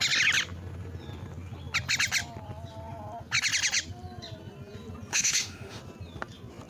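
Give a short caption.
A young myna giving harsh, rasping begging calls.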